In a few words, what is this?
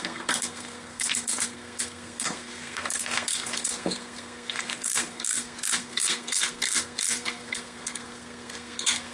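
ratchet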